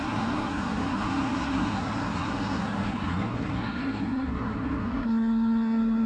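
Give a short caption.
A 6.0-litre LS V8 in a Yamaha WaveRunner FZR jet ski running hard under way.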